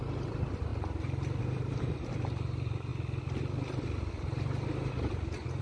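Motorcycle engine running at low revs as the bike rolls slowly over a rough gravel road; the engine note shifts up and down a little, over a steady rumble of tyre and road noise.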